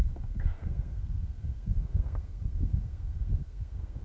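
Wind buffeting the camera microphone: an uneven, gusty low rumble.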